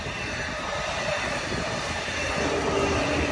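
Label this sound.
train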